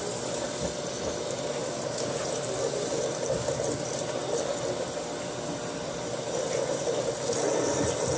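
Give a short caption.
Kitchen sink faucet running, with water splashing over hair and into the sink.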